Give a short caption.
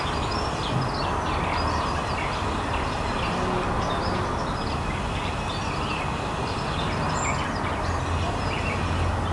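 Garden ambience: a steady background hiss and low rumble with faint, scattered bird chirps.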